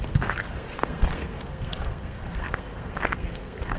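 Footsteps on a gravel path, with wind rumbling on the microphone and faint voices in the background.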